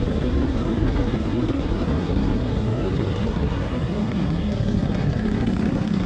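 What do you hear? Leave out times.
Racing kart engine under race load.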